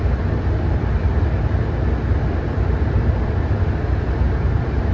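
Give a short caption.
Inside a Mercedes-Benz O530 Citaro diesel single-deck bus standing at a junction, the engine idles with a steady low hum.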